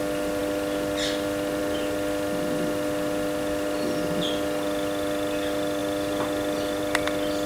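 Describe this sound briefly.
Young cockatiels giving a few faint, short chirps, scattered and sparse, over a steady electrical hum.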